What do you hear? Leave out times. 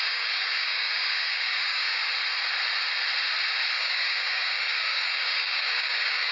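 Mehano H0 Class 66 model locomotive and its freight wagons rolling on sectional track: a steady hiss of wheels on rails with a faint steady whine, growing a little louder as the train comes closer. It is mechanical running noise only, because the model has no sound decoder.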